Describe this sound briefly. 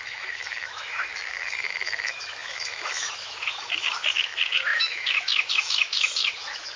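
A chorus of frogs calling at a pool, many overlapping high trills and croaks.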